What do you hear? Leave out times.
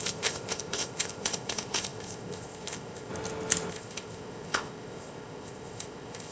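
Plastic screen bezel of a Dell Latitude 2100 netbook pressed onto the display lid.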